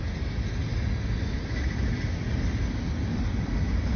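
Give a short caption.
Freight cars of a mixed freight train rolling past at close range: a steady rumble of steel wheels on rail.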